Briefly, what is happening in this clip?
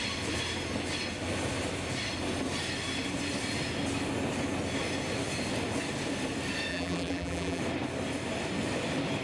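Rake of Pullman coaches rolling steadily past, the steady running noise of their wheels and bogies on the track.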